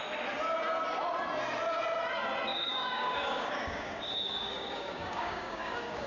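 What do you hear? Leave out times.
Basketball bouncing on a hardwood gym floor, with voices echoing around a large gym.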